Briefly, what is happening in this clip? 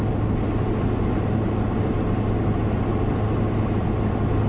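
Steady engine and road noise inside a moving vehicle cruising on a paved road, a constant low hum that does not change.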